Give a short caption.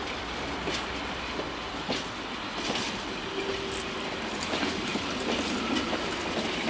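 Slow-moving vintage electric train, the Trossinger Eisenbahn's 1938 Esslingen railcar T3 hauling the ET 91 glass railcar, rolling over jointed track and points: wheels clicking and knocking over rail joints over a steady running hum.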